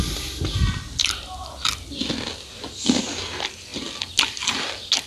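Close-up crunching and chewing of a crispy fried rice cake, with several sharp crackles as the crust breaks between the teeth.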